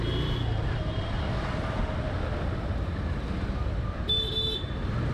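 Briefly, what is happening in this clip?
Street traffic.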